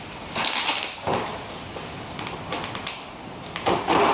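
Packing paper and plastic wrapping rustling and crinkling as wrapped items are lifted out of a cardboard box. It comes in several short bursts with a few light clicks, the loudest near the end.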